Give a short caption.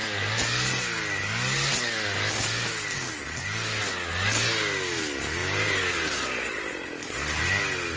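Stihl FS550 brushcutter's two-stroke engine running at high revs while its square nylon line cuts dry grass and weeds.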